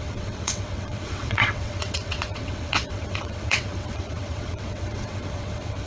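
Small plastic LEGO pieces clicking as they are handled and pressed together: four short, sharp clicks in the first four seconds, otherwise near silence.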